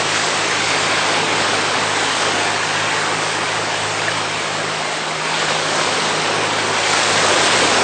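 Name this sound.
ocean waves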